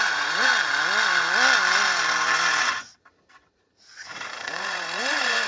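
Small rotary tool with a carbide burr grinding the inside radius of a thin 22-gauge steel brake backing plate, its pitch wavering up and down as the burr bites. It stops about three seconds in and starts again about a second later.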